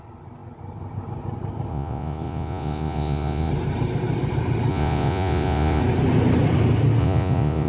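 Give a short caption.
SM42 diesel shunting locomotive sounding a short two-note horn blast.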